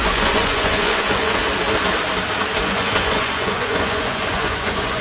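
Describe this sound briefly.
Hundreds of sparklers burning at once, a steady fizzing hiss that slowly fades as they burn down.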